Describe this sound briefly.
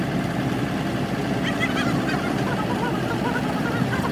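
An engine running steadily at idle, with short high chirps now and then above it and a couple of sharp clicks.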